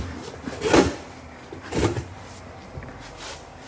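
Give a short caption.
A few sharp knocks and clunks.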